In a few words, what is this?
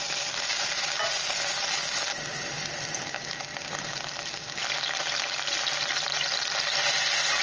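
frying pan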